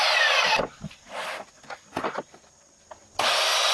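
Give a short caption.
Portable table saw cutting across an end-grain walnut and Kentucky coffeetree cutting board on a crosscut sled: a steady, loud whine of blade and motor with the wood being cut.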